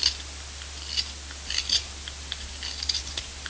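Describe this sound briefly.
A knife shaving a piece of cane into a clarinet reed blank.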